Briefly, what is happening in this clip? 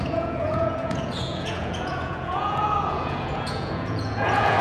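Live basketball game sound in a gym: a ball bouncing on the hardwood court, short sneaker squeaks and a steady hum of crowd voices.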